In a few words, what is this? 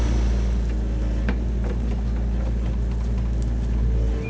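excavator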